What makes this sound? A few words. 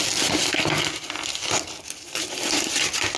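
spice packet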